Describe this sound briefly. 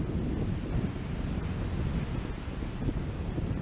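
Wind from a paraglider's flight rushing over an action camera's microphone: a loud, continuous low rumble that swells and eases.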